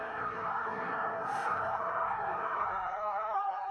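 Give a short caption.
Emergency vehicle sirens on the wail setting.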